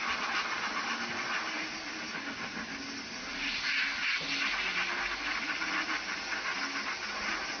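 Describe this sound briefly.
Pneumatic tool on a compressed-air hose running with a loud hiss, with a fast, even rattle through parts of it.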